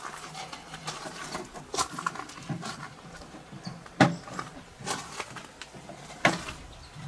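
Slow footsteps crunching on gravel, a handful of irregular steps a second or two apart.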